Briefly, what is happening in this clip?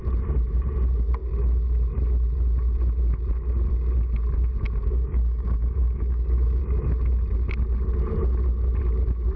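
Mountain bike ride through a wet concrete storm water drain, heard on a bike-mounted GoPro: a loud, steady rumble of wind and vibration on the camera, with tyres running through shallow water and scattered sharp knocks and rattles.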